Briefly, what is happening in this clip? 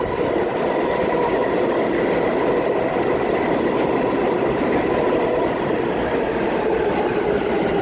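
R160A subway train entering the station and braking to a stop.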